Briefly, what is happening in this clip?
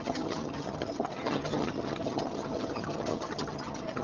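Mule-drawn wagon rolling along: a steady clatter and rattle from the wagon, with the knocks of the mules' hooves scattered through it. The sound starts abruptly.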